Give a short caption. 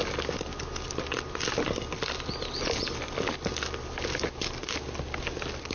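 Hands squeezing and crumbling blocks of gym chalk into crumbs and powder: a dense, irregular run of crisp crunches and crackles.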